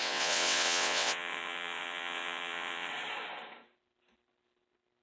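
Vita-Mix Total Nutrition Center blender grinding walnuts and almonds. It starts abruptly and runs loud for about a second, drops a little and runs steadily, then winds down and stops about four seconds in.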